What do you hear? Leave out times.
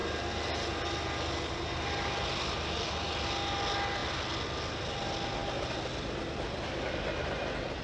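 Freight train passing at speed.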